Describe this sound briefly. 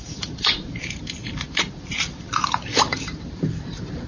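Slime being stretched and squeezed by hand, giving sharp, irregular clicks and pops.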